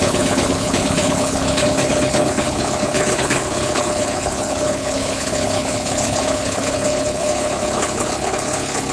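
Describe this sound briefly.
High-speed plastic crusher with rotary and stationary blades running and chopping waste plastic fed into its hopper: a loud, steady machine hum under a continuous rapid clatter of plastic being cut.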